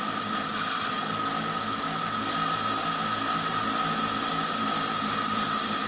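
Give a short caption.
Motor-driven wood-splitting machine running with a steady high whine, while blocks of wood are fed into its spinning head.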